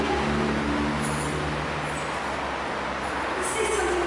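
Steady background noise with a constant low hum, with faint voices in the first second.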